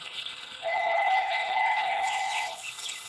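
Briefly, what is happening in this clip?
Multi-tone train horn sounding a steady chord in three blasts.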